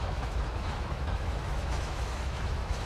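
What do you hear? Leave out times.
Freight train of covered hopper wagons rolling past, steel wheels clicking over rail joints again and again above a steady rumble.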